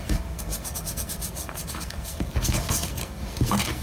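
Hands pressing and rubbing a paper oval flat onto a card on a cutting mat: faint paper rubbing, with a few light taps, one shortly after the start and a couple in the last second and a half.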